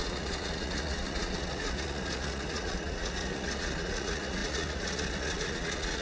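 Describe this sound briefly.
The electric motor and geared drivetrain of an RC4WD Gelande 1:10 scale crawler run steadily as it drives, with its tyres crunching over dirt and rock.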